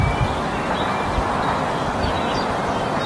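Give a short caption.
Waterside ambience: faint small birds chirping in short high notes over a steady rush of flowing water, with irregular low bumps now and then.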